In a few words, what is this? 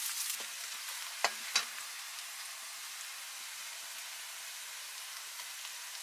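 frying food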